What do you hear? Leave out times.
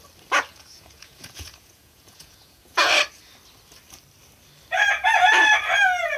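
Chickens clucking and squawking in short calls.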